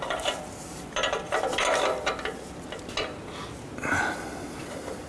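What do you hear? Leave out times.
Scattered light metal clicks and clinks as an oxygen sensor socket is handled and fitted over the O2 sensor.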